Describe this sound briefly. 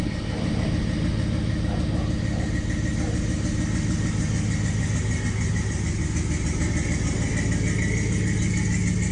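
LS-swapped V8 in an OBS Chevrolet pickup idling steadily through a temporary muffler: still not quiet by any means, but a lot more tolerable.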